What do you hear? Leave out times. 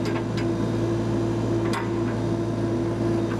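Kubota diesel engine of a 4-ton mini excavator running at a steady pitch while the boom, arm and bucket are worked.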